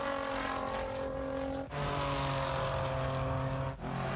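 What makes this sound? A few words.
race car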